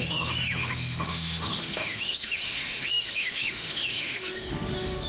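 Several birds chirping in quick, overlapping short calls, with a low steady hum underneath for the first couple of seconds.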